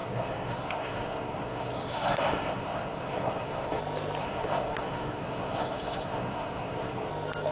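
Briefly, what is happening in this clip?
Night insects chirping in short, regular pulses.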